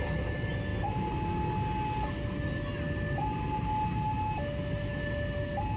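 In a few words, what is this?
crossing alarm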